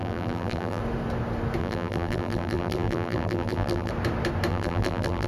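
Quick light taps on a metal Plasti Dip can, about five a second, starting about two seconds in, as the last of the dip is worked out of the upended can into a glass jar. A steady mechanical hum runs underneath.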